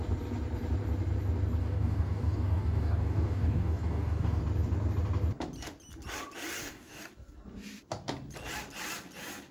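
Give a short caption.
Whirlpool top-load washing machine running with a loud noise from a worn tub bearing.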